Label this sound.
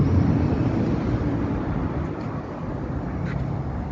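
bus engine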